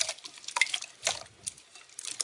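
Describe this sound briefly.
Hands squishing, poking and pressing clear jelly slime, giving quick, irregular wet clicks and pops.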